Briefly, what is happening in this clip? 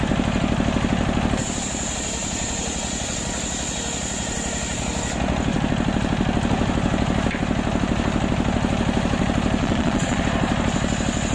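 Belt-driven table circular saw running steadily off a stationary engine, ripping waru (sea hibiscus) planks.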